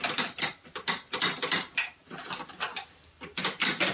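Irregular metallic clicking and ratcheting from a cordless drill and its Allen (hex) adapter being worked on the air engine's cylinder bolts, the adapter sticking in the bolt heads.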